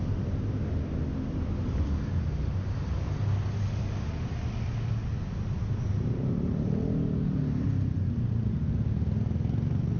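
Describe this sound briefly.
Steady traffic on a busy city road, engines and tyres in a continuous low rumble.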